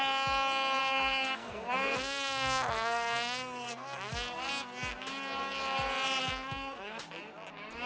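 Arctic Cat mountain snowmobile's two-stroke engine revving hard, its pitch climbing and falling repeatedly as the rider works the throttle in deep powder. A regular low beat runs underneath.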